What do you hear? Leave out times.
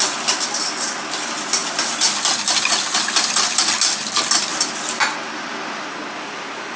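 Wire whisk beating a liquid sauce in a stainless steel bowl.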